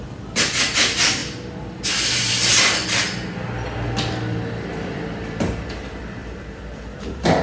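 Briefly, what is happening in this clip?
Pressurised spray hissing: a few quick short puffs.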